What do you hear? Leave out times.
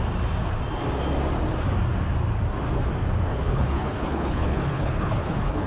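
Motor scooter riding through street traffic, its engine running with rising and falling pitch as it speeds up and slows.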